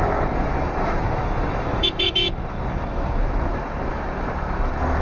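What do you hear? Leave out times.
Yamaha R15 V3 motorcycle riding through traffic: engine and rushing air run steadily.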